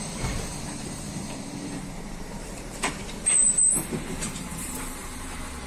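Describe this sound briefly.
Regionova diesel railcar standing at a stop with its engine giving a low steady hum.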